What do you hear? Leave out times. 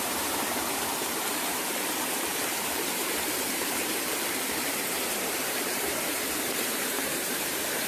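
Steady rush of flowing stream water, an even noise with no breaks.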